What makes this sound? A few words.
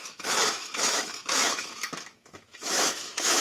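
food chopper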